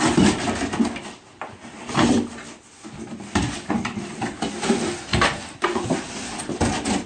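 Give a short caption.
A puppy pawing and nosing at a cardboard shipping box, pushing it about on a carpet: irregular cardboard rustling and scraping, broken by a few sharp knocks of the box.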